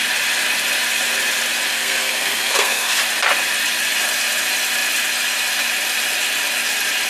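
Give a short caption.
Food sizzling in a frying pan.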